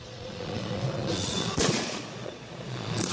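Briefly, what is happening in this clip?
Aerial firework shells bursting overhead.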